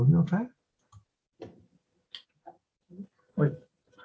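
A man's voice finishes a sentence about two-thirds of a second in; after it come a handful of faint, scattered clicks and taps from a computer keyboard and mouse, a little louder about three and a half seconds in.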